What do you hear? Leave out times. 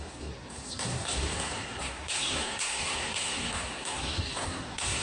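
Table tennis rally.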